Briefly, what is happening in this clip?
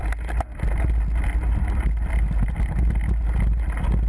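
Mountain bike riding over a rough, bumpy trail, heard from a camera on the rider or bike: loud, steady wind rumble on the microphone mixed with tyre noise and rattling over the ground.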